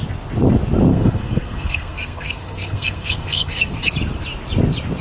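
Black-necked stilts calling: a fast series of sharp, repeated yipping notes, several a second, starting about one and a half seconds in and carrying on. Two low rumbling bursts, about half a second in and near the end, are the loudest sounds.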